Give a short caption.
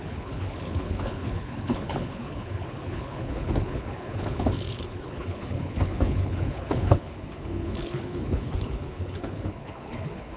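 Steam hissing loudly on a narrow-gauge steam locomotive's footplate.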